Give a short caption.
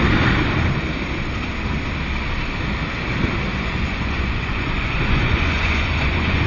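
Wind rushing over a helmet-mounted camera's microphone, with the Honda VFR800's V4 engine running underneath as the motorcycle rides through slow traffic.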